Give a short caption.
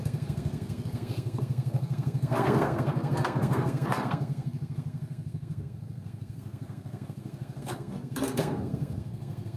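Alpha moped's single-cylinder four-stroke engine idling while it warms up, a steady even pulsing beat.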